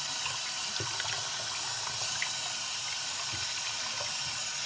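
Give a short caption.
Bathroom tap running steadily into the sink, with small splashes as water is scooped onto the face to rinse off cleansing cream.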